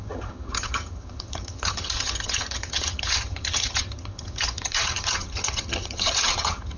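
A 2020 Bowman trading-card pack's foil wrapper being torn open and crinkled by hand: a run of sharp crackles and rips, the loudest about five seconds in.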